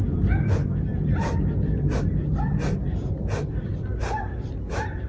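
A man's sharp, rhythmic breaths while doing push-ups, each short and hissy with a brief voiced edge, coming about every three-quarters of a second. A steady low rumble runs underneath.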